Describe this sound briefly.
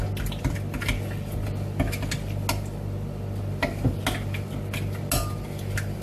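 A spoon stirring a thick yogurt-and-spice marinade in a glass mixing bowl, clinking and scraping against the glass in quick irregular clicks.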